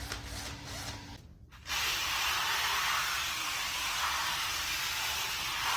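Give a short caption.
Cordless screwdriver spinning a scrub-brush attachment over a wet, soapy rubber puzzle mat: a steady scrubbing hiss with the motor's whine wavering in pitch as the brush is worked.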